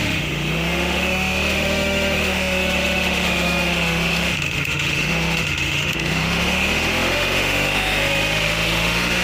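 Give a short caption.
Race motorcycle engine heard on-board, pulling away and accelerating hard.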